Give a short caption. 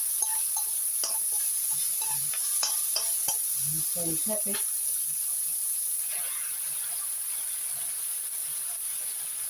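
Pork, garlic and red chillies sizzling in a wok as they are stir-fried.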